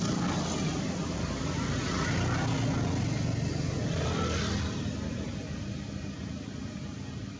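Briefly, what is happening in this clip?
Motor vehicle engine going past.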